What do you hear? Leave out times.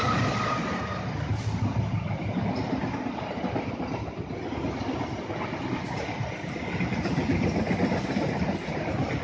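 Diesel-hauled passenger train passing close by: the sound builds as the locomotive comes past.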